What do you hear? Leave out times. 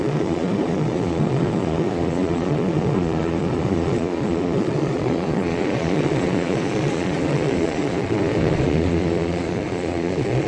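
Saab 340 turboprop's engine running at high power during a ground engine test, a loud propeller drone made of several steady tones.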